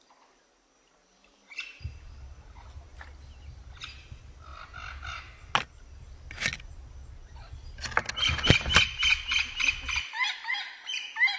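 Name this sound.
bird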